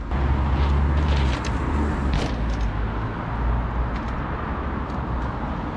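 Low outdoor rumble of tyres rolling on tarmac and passing road traffic under a mountain e-bike ride, with a single sharp knock about two and a half seconds in as the bike hits a small lip.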